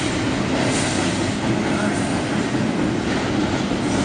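BNSF double-stack container train's cars rolling past: a steady rumble of steel wheels on the rails, with a thin high wheel squeal now and then.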